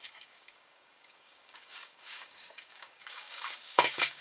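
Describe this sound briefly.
Craft knife drawn along a steel rule through 5 mm polystyrene foam pizza trays, sped up fivefold.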